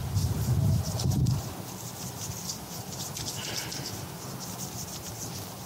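Muffled low bumps, loudest about a second in, followed by light rustling and small clicks.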